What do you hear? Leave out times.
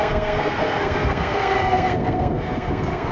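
Bombardier Electrostar electric multiple unit's traction motors whining as the train slows.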